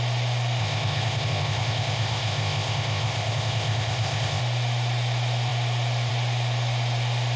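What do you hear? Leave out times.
Maxtor MaXLine Pro 500 four-platter 7200 RPM hard drive spinning steadily: a constant hum at its spindle speed under an even whirring hiss. There are no seek clicks.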